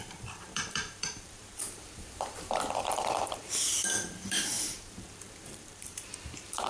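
Metal spoon clinking and tapping against a plastic bowl and a tin can while spooning canned green peas, in scattered light clicks with a few short scrapes.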